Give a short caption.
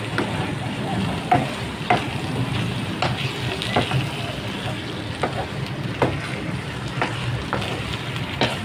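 Mee goreng noodles with egg stir-frying in a pan: a steady sizzle under irregular clicks and scrapes of the spatula against the pan as the noodles are tossed.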